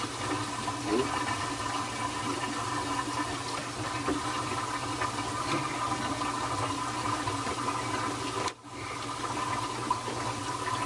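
Water running steadily through a reef aquarium's plumbing, with a faint steady hum. The sound drops out briefly about eight seconds in.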